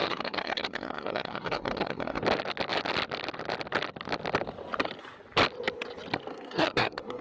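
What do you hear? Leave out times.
Steady loud rush of wind and motion noise on a moving action camera's microphone during a ride.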